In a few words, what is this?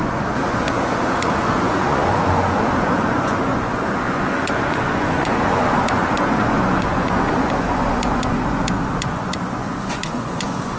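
ambient noise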